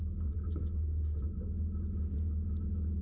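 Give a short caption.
Jon boat's outboard motor running steadily with a low rumble, with a few faint light clicks over it.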